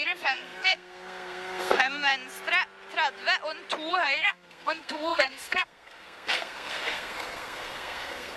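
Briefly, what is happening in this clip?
Rally car engine heard from inside the cockpit, running hard at stage speed. Its pitch holds level for long stretches and drops a few times.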